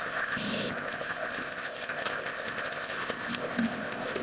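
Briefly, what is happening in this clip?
Underwater sound of a scuba diver breathing through a regulator: a few hissing breaths and a burst of exhaled bubbles, over a steady underwater hiss with scattered sharp clicks.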